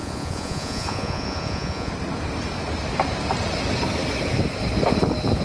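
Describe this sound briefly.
CFL class 2300 (Stadler KISS) double-deck electric multiple unit running past close by: a steady rumble of wheels on the rails that grows louder as the carriages go by, with thin high whining tones over it.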